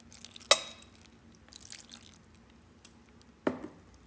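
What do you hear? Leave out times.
Coffee-and-tea dye dripping from a glass onto wet fabric in a stainless steel pot, with a few sharp clinks of glass on steel, over a steady low hum.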